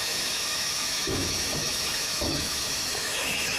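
Water running steadily from an opened tap, heard as a steady hiss that takes on a lower tone about three seconds in. Two dull knocks come about one and two seconds in.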